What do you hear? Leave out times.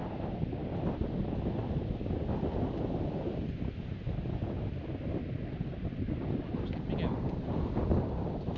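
Strong wind buffeting the microphone of a camera riding on a moving kite buggy: a dense, low rumble that swells and dips throughout.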